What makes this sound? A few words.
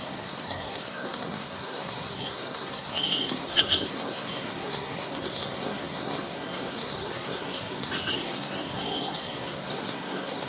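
insects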